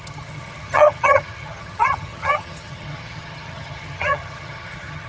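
Beagle giving tongue in short, high yelps, typical of a hound working a rabbit's scent line. The yelps come in quick pairs, the last one alone a couple of seconds later.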